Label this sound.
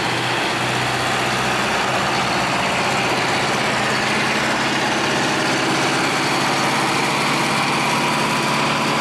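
truck engine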